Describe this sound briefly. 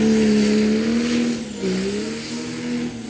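Diesel pickup truck's engine under hard throttle during a burnout.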